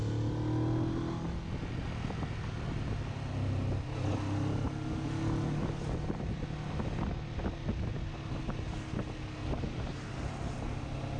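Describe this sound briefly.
Motorcycle engine heard from the rider's seat, pulling through the gears.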